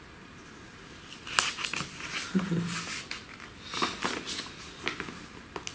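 Pages of a glossy paper magazine being turned and handled: a few soft, scattered paper rustles and crinkles.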